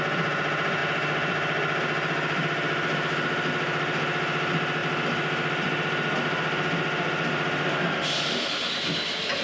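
Power tool running steadily against the quarter panel's sheet steel, with a constant whine and an air hiss, as the panel is cut away. A sharper high hiss joins about seven and a half seconds in, and near the end a few metal knocks begin.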